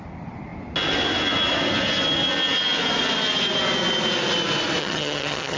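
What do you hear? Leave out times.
Twin-engine Airbus A320-family jet airliner climbing out and flying overhead.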